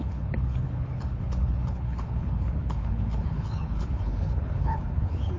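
Footsteps of people walking on an asphalt path, faint steps about two a second, over a steady low rumble of wind and phone handling.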